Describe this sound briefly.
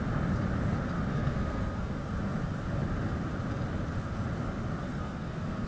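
Steady rush of wind over the microphone of a camera on a bicycle coasting downhill at speed, deep and even throughout.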